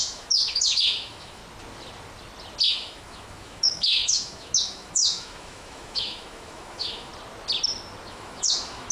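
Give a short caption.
Small songbirds chirping.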